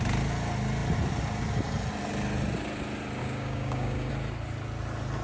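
Mini excavator's engine running hard, jumping up in level at the start as the machine works. Its pitch wavers for the first few seconds, then settles into a steady run.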